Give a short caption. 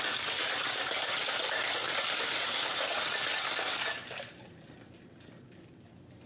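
Ice rattling inside a metal cocktail shaker shaken fast and steadily, chilling a drink.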